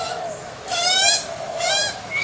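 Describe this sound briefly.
A mixed chorus of birds calling.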